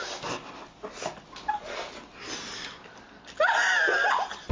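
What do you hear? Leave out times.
Young women laughing.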